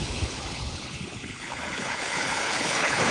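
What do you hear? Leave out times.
Small waves breaking and washing up a sandy beach.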